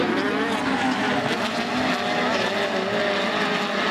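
A field of speedcars (midget race cars) racing on a dirt oval, several engines running together with their pitch wavering up and down as the cars go round.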